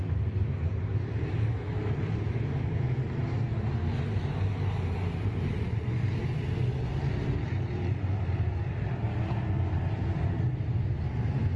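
A field of IMCA Modified dirt-track race cars racing, their V8 engines running at speed in a loud, steady mix.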